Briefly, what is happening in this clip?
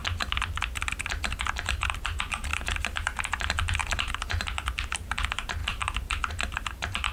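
Continuous fast typing on a modded Klim Shift mechanical keyboard with Blueberry Lemon switches and Cherry-profile dual-shot dye-sub PBT keycaps: a dense, unbroken stream of key clacks.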